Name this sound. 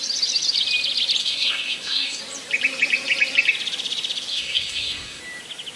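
insects and birds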